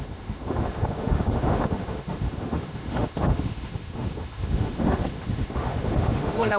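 Wind buffeting a phone's microphone on a moving bicycle: an uneven, gusting low rumble.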